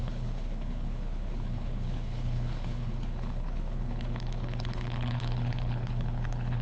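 High-voltage electrical arc at a power substation, buzzing with a loud, steady low hum. From about four seconds in until near the end it crackles and snaps sharply and irregularly.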